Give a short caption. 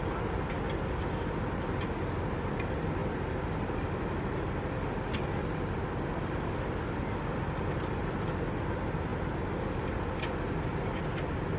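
Steady low background noise, even and unbroken, with a few faint sharp clicks as a stainless steel mesh bug screen is worked onto an RV furnace exhaust vent with a small wire tool.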